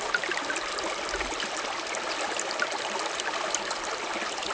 slow water
slow flowing water recording with Zoom H4n